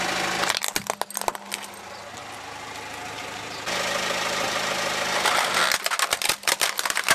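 Car engine running at low speed while a tyre rolls over and crushes small plastic toys: a quick cluster of plastic cracks and snaps about half a second in as a spinning-top toy is flattened, then a longer, denser run of cracking and snapping from about five and a half seconds in as a red plastic toy truck is crushed.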